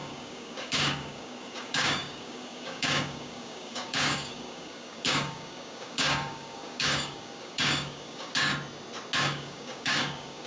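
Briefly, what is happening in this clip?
Hand hammer striking a chisel into a red-hot railroad spike.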